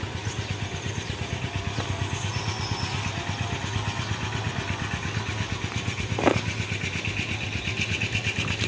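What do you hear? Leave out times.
An engine running steadily with a low, even pulse.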